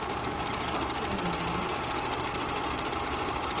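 Bell & Howell 456a 8mm film projector running: a rapid, even mechanical clatter from its film-advance mechanism over a steady motor hum.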